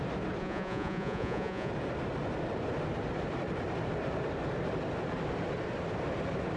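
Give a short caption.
A steam-hauled passenger train passing close by on a climbing grade: coach wheels clattering over the rail joints.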